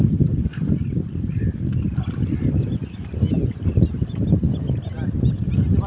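Wind buffeting an open microphone: a loud, uneven low rumble, with faint short high chirps above it.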